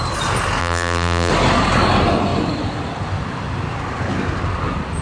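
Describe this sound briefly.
Street traffic.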